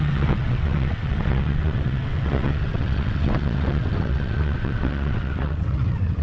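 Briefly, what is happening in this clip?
Motorcycle engine running at a steady cruise, with wind noise on the microphone.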